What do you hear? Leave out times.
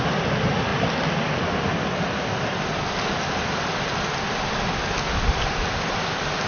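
Creek water rushing steadily over boulders.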